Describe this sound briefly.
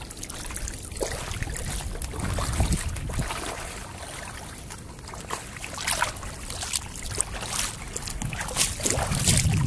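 Feet in flip-flops splashing and sloshing through ankle-deep seawater while wading.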